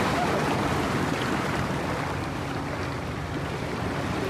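Steady wash of sea surf and wind, with a faint steady hum underneath.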